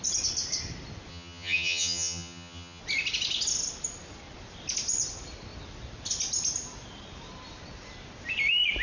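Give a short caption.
Small songbirds chirping and singing.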